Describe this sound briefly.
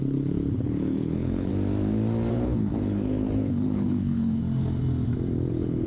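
Small engine heard from onboard as the vehicle laps an indoor kart track, its revs climbing along the straights and dropping back for the corners several times over.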